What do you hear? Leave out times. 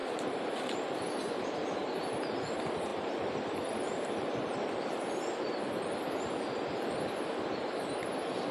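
Steady rushing of water from the river and falling rain, with a faint high chirping repeating at an even pace over it.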